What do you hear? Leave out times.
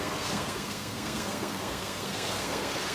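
Steady hiss of room noise in a church, with faint footsteps and shuffling as people move about, and a few brief murmured voices.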